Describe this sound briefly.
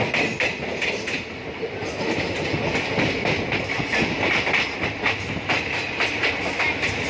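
Passenger train coach running along the track, its wheels clacking irregularly over rail joints over a steady rumble.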